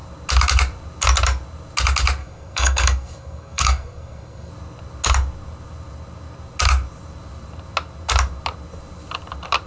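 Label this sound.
computer keyboard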